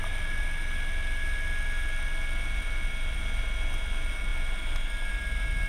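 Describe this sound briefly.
Eurocopter UH-72A Lakota helicopter in flight, its twin turboshaft engines and rotor running steadily: a constant high whine over a low rumble. The whine's pitch and mix change abruptly a few times.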